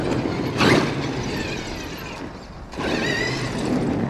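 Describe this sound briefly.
Traxxas X-Maxx electric RC monster truck's brushless motor and drivetrain whining in repeated bursts of throttle, the pitch rising and falling with each run. Sharp thuds cut through.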